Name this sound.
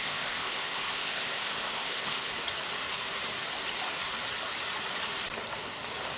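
stream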